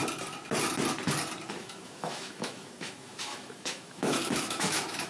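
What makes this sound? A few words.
punching bag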